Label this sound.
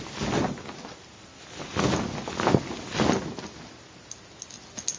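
dog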